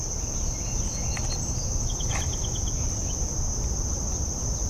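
Steady high-pitched drone of insects such as crickets or katydids in the summer shoreline vegetation. About two seconds in there is a short run of about seven quick chirps.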